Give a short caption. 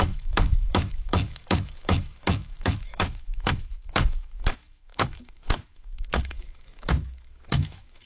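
Wood being chopped.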